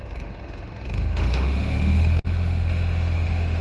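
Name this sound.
diesel engine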